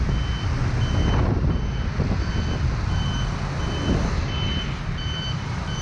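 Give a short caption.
A 150 cc scooter engine running with road and wind noise while riding in city traffic.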